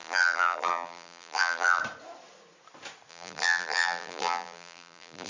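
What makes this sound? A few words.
animal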